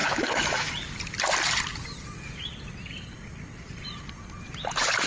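A large snakehead hooked on a set line thrashing at the water's surface, splashing in bursts: briefly at the start, again about a second in, then a longer spell of splashing from about four and a half seconds in.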